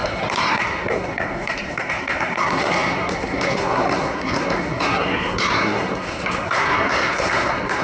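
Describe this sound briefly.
Pickleball paddles hitting a hard plastic ball in a rally.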